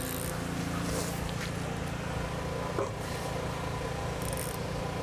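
A motor running steadily, with a constant noisy hiss over its drone.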